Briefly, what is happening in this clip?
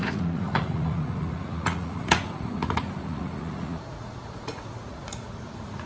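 Raw prawns being laid one by one into an oiled ceramic frying pan on an induction hob.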